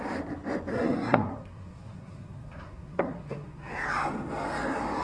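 Veritas cabinet scraper pushed along a wooden board, its blade taking thin curled shavings, in two strokes. A couple of sharp knocks fall in the quieter spell between them.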